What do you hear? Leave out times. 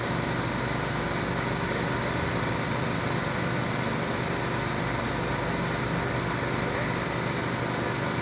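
A motor running steadily, a constant hum with several fixed pitches and an even hiss over it.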